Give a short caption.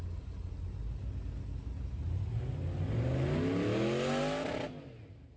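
Off-road vehicle engines: a steady low engine drone while driving a dirt trail.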